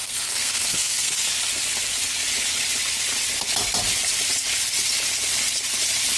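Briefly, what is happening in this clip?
Breaded pork cutlet shallow-frying in hot oil in a skillet.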